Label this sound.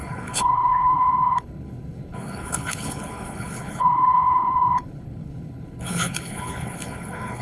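censor bleep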